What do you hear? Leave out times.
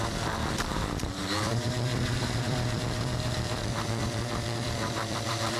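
Tricopter's motors and propellers buzzing in flight, a steady droning hum.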